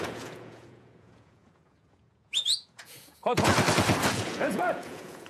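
Gunfire in a tunnel: a loud burst just before the start dies away over about two seconds, then another sudden loud burst of shots comes about three and a half seconds in and fades out, with a short high rising whistle between them.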